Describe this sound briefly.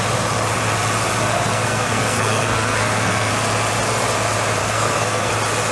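John Deere 4040 tractor's six-cylinder diesel engine running steadily as it pulls a New Holland 640 round baler that is picking up and baling a hay windrow.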